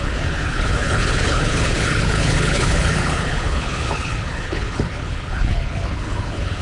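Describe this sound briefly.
Street traffic with engines running, a vehicle horn tooting, and voices in the background.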